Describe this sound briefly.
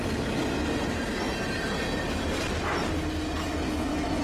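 Freight train rolling past at close range: the steady rumble and clatter of freight cars, with thin high squealing tones from the wheels.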